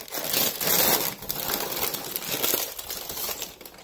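Sealed clear plastic bags of small plastic building pieces crinkling continuously as they are handled.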